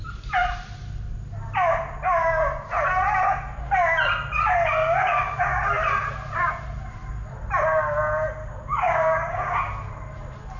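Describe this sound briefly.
Several young Plott hound–black and tan coonhound cross pups baying and howling together, their high-pitched bawls and yips overlapping.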